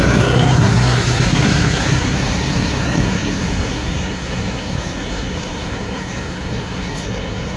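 A motor vehicle's engine rumble, loudest about half a second in and then fading away over the next few seconds as it passes, leaving a fainter steady hum.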